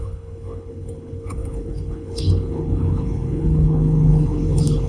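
A few isolated computer keyboard keystrokes, sharp single clicks about a second apart, over a steady low hum.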